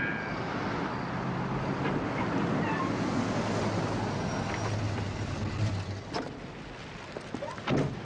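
Car tyres squeal briefly as a sedan comes in fast, then the car's engine and street traffic run on. Near the end come two loud, sharp bangs about half a second apart.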